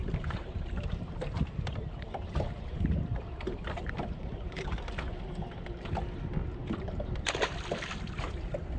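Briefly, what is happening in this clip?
Wind rumble on the microphone with scattered handling knocks.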